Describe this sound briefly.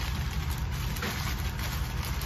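A steady low hum runs throughout, with light rustling and handling noises as packaged items are put away and picked up.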